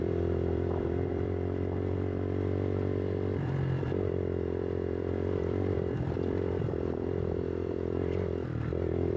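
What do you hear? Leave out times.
Bullit Hero 125 motorcycle's 125cc engine running under way over a rough gravel track.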